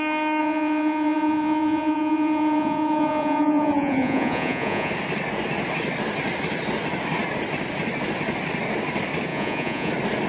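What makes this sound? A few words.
train horn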